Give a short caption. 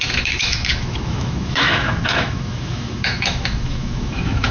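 Small metallic clicks and taps of an Allen key and screws being worked on the aluminium housing of a B&M Ripper shifter, as the cover screws are undone by hand. A low hum runs steadily underneath.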